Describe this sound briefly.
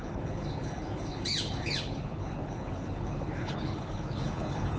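Rose-ringed parakeets giving short, shrill, falling screeches.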